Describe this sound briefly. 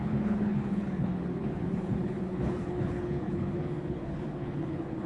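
JR 413 series electric multiple unit running, with rumble from the wheels on the rails. Its traction motors and gears whine in several tones that slowly fall in pitch as the train slows.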